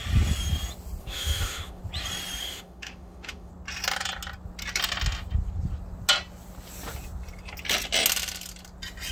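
Rip fence of a Bosch GTS 635-216 table saw being slid along its rail and its aluminium fence profile repositioned by hand: irregular metal scraping and sliding strokes with clicks and clunks.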